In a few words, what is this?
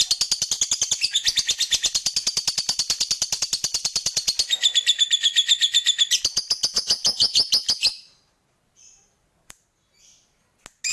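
lovebird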